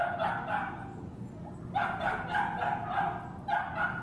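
Dog barking in three quick runs of short barks, each run about a second long with brief pauses between.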